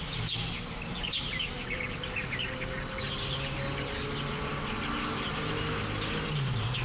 大河社區, Sanwan Township - heavy locomotives
Mountain road, There was a lot of heavy locomotives in the morning of the holidays, The sound of birds, Binaural recordings, Sony PCM D100+ Soundman OKM II
Miaoli County, Taiwan